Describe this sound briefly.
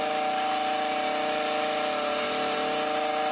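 Two-stroke petrol hedge trimmer idling.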